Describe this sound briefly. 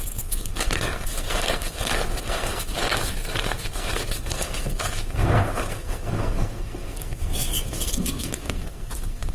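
Hands crumbling and sifting gym chalk powder and crunchy reformed chalk chunks: a continuous gritty crackle of many small crunches.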